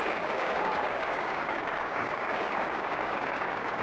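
Studio audience applauding steadily, a dense patter of many hands clapping.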